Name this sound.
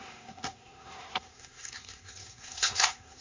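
knife chopping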